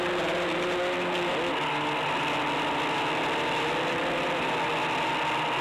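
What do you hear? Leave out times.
Quadcopter's electric motors and propellers running loud and close, a steady buzzing whine made of several tones that drift up and down in pitch as the motor speeds change.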